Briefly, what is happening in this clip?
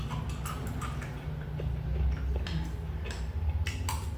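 Metal spoon clinking and scraping against a small porcelain bowl of salad in small scattered clicks.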